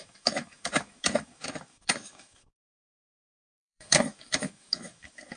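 Small screws being turned with a precision screwdriver to fasten a circuit board into a plastic instrument case: a run of light, sharp clicks and ticks, about three a second, pausing for a second and a half midway as the screwdriver moves to the next screw.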